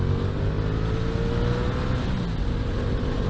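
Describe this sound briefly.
Yamaha MT-07's parallel-twin engine running on the move with a steady rush of wind. The engine note sinks a little as the bike slows.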